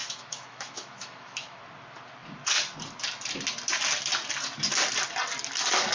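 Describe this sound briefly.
Cellophane wrapper of a Panini Prizm basketball cello pack crinkling and tearing as it is ripped open by hand.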